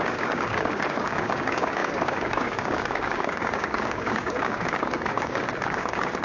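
Audience applauding: many people clapping, steady throughout.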